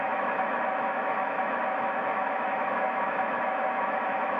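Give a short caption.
The sound decoder of an LGB G-scale BR 139 electric locomotive model plays its engine-on running sound through the model's loudspeaker: a steady electric whir with a constant hum.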